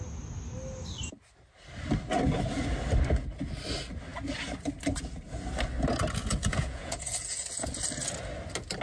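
Handling noises in a car's driver seat as a person settles in: rustling with a string of sharp clicks and rattles.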